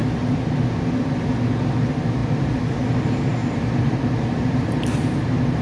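2006 American Standard Freedom 90 gas furnace running with its burners lit and indoor blower motor on: a steady low hum.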